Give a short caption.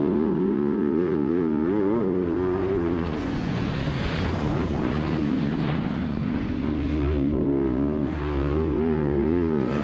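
Yamaha YZ250F's 250 cc four-stroke single-cylinder engine at race pace, heard up close from the bike, revving up and dropping back over and over as the rider accelerates, shifts and rolls off the throttle.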